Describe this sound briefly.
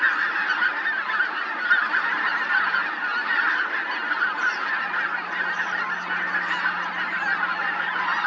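A large flock of birds calling continuously, many voices overlapping in a steady din with no pauses.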